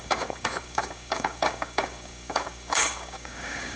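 Forend cap of a Fabarm XLR5 semi-automatic shotgun being unscrewed by hand: a run of faint, irregular light clicks, then one sharper click about three seconds in.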